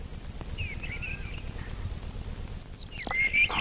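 Birds chirping, a few short calls about a second in and a denser flurry of chirps near the end, over a low steady background rumble.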